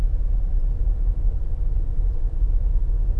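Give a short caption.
Steady low rumble of a vehicle driving along a paved country road, heard from on board.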